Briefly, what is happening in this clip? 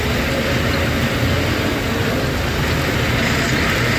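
Traffic on a rain-wet street: a low steady rumble.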